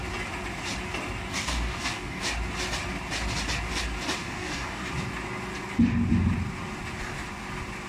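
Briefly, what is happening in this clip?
Hydraulic log debarker running and stripping bark from a log. It makes a steady machine noise.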